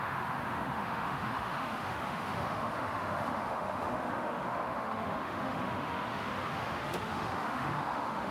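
Car driving at a steady speed: a constant rush of tyre and road noise with wind going past, heard from outside the car beside the front wheel.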